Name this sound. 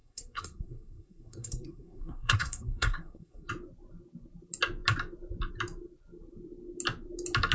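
computer mouse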